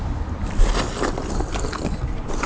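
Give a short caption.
Fingers sifting through a heap of loose cardboard jigsaw puzzle pieces in a cardboard box, making an irregular crunchy rustle with small clicks as the pieces slide and knock against each other.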